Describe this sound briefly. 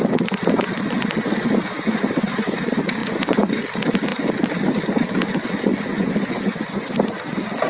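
Wind buffeting the microphone over a steady rumble, with constant rattling and clicking from riding over the road surface.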